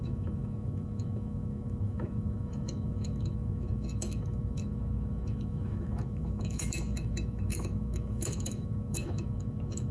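Light metallic clicks and clinks of a steel adjustable wrench being fitted onto a small bolt and turned in a steel block, with a few sharper clicks in the second half, over a faint steady hum.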